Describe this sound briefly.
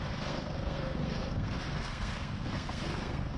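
Small outboard motor on a fishing kayak running steadily as the kayak travels over choppy sea, with wind buffeting the microphone.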